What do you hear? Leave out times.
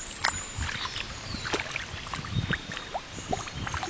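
Water sloshing and splashing as a slab of raw pork is rubbed and rinsed by hand in a shallow river, over the steady rush of the stream. Birds chirp high in the background.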